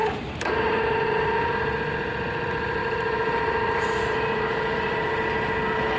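Crash barrier gate actuator starting with a click, cutting out briefly, then starting again about half a second in and running with a steady whine as it swings the steel gate arm up.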